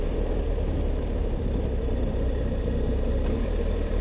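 Steady low rumble of wind and engine from a BMW R 1250 GS Adventure under way, its boxer-twin engine running evenly at a constant pace.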